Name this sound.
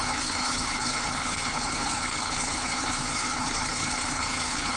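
airbrush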